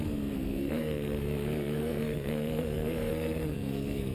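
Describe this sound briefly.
Off-road dirt bike engine ridden hard, its pitch repeatedly rising and falling as the rider revs, shifts and backs off through the trail.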